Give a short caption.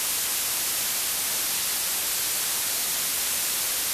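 Loud, steady static hiss, an even white-noise rush heaviest in the high end, filling the sound track with no voice or laughter audible through it.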